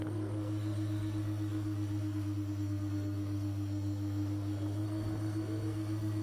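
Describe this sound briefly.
Twin electric motors and propellers of a Multiplex TwinStar model plane droning steadily, heard from on board, as one steady hum.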